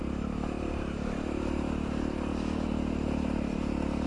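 A 1997 Honda XR650L's air-cooled 644 cc single-cylinder engine running with a steady note while the dirt bike pulls up a steep dirt-trail hill climb.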